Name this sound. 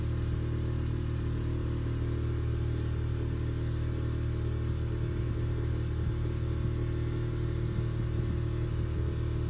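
boat engine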